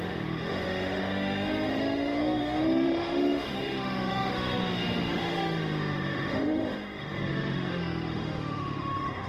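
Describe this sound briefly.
YX 160cc single-cylinder four-stroke pit bike engine under way, revving up and easing off again and again so that its pitch climbs and drops repeatedly.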